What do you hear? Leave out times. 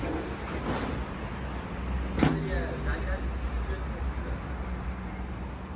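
A large metal basin clanks and rings against a tandoor's rim as it is set over the opening to close the oven on baking samsa.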